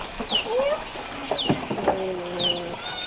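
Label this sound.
chicken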